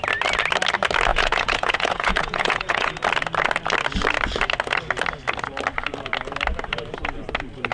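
A small group of people clapping by hand, dense at first and dying away over the last few seconds, with a few voices underneath.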